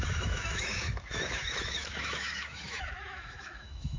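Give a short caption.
Electric motors and gear trains of RC scale crawler trucks whining as they climb over rock, rising and falling in pitch with the throttle.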